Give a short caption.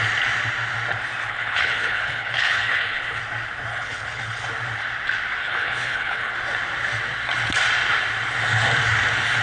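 Ice hockey play heard from the goal crease: skates scraping and carving on the ice, with sharp clacks of sticks and puck now and then, echoing in the rink. The two loudest clacks come late on, and a low steady hum sits underneath.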